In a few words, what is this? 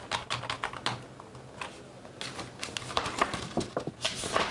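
keyboard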